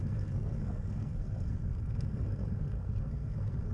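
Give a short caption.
Loud, steady wind rumble on the microphone of a camera mounted on a road bike riding at speed in a group.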